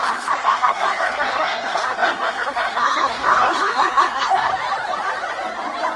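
Several people laughing together, their voices overlapping, trailing off near the end.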